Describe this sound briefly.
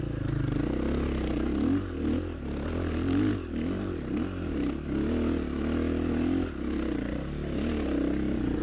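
KTM 500 EXC enduro motorcycle's single-cylinder four-stroke engine running under load off-road, the revs rising and falling with the throttle.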